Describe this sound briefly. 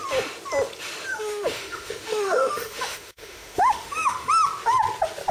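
Twelve-day-old Czechoslovakian wolfdog puppies whimpering and squeaking: many short whines that slide up and down in pitch.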